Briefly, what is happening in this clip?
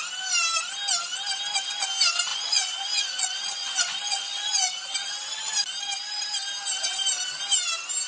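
A handheld electric planer shaving across a wooden tabletop, its motor pitch dipping and rising again and again as the blades bite into the wood.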